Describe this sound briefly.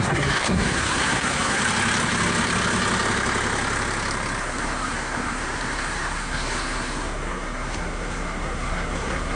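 Puch 300 GD's five-cylinder diesel engine idling steadily, heard first by the open bonnet and more faintly from inside the cab.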